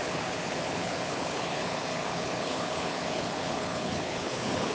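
Pressure washer jet spraying water onto a car's bodywork: an even hiss of spray with a constant whine underneath.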